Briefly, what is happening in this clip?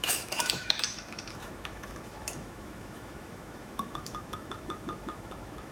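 Ice and glassware clinking.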